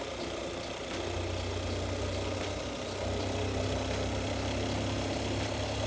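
Motorcycle engine running steadily while riding, with road and wind noise. It gets a little louder about a second in and again around three seconds in.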